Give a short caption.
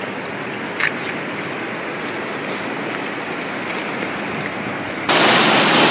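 Floodwater rushing in a steady roar.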